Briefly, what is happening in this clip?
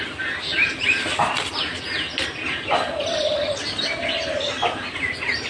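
Birds chirping and twittering in a busy chorus.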